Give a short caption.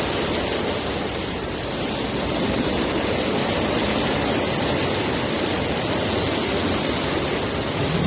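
Sea water rushing and churning alongside a moving RoRo ferry, over the drone of the ship's diesel engines.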